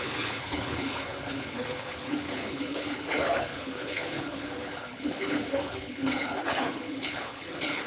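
A spoon stirring thick chicken gravy in a pan on the stove, scraping through it and knocking against the pan's sides, over a low sizzle from the hot pan. The loudest knock comes about three seconds in, and several more follow near the end.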